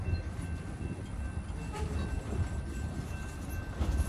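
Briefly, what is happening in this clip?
Freight train boxcars rolling past: a steady rumble of steel wheels on rail with scattered knocks.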